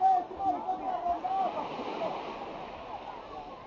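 Several high-pitched voices shouting and calling over one another, with water splashing behind them.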